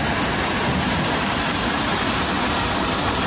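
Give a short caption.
Floodwater rushing steadily down a swollen river channel, a continuous even noise.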